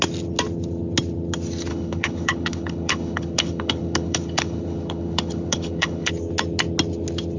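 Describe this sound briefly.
Knife blade striking and notching a green bamboo stalk.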